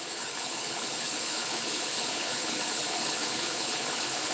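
Steady pink-noise hiss played through a Diamond Audio 6.5-inch coaxial motorcycle speaker in a fairing pod, a test signal for measuring the speaker's frequency response on a real-time analyser.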